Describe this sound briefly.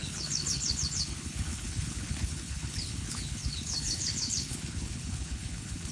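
Birds calling.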